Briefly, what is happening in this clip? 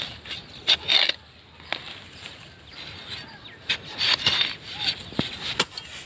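Iron digging bar striking and prying into hard earth to dig out a rat burrow.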